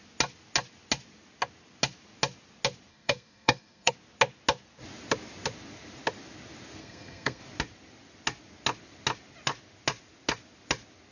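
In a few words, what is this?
hammering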